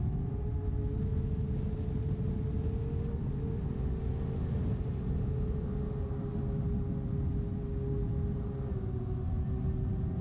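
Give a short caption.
Electric motors and propellers of a homebuilt multirotor drone whining in flight. The pitch rises and falls with throttle.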